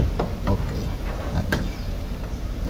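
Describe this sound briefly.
Light clicks and knocks of a plastic fuel pump module and its flange being pressed and shifted by hand into a car's fuel tank opening.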